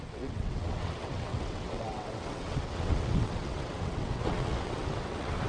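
Steady rushing of a tall waterfall pouring into its plunge pool, with wind buffeting the microphone.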